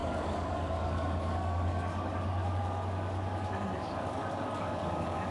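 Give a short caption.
Class 67 diesel locomotive's two-stroke V12 engine working as it pulls a train of coaches out of the station and past, a steady low drone.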